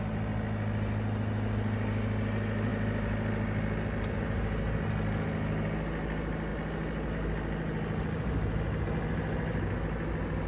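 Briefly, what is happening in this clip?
Diesel engine of a Yanmar 820 rice combine harvester running steadily.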